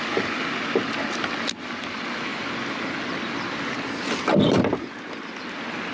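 A fish striking a topwater lure: a loud splash about four and a half seconds in, over a steady background hiss. A sharp click comes just under two seconds in.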